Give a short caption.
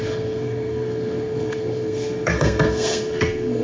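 Wooden spoon knocking and scraping against a nonstick skillet as food is stirred.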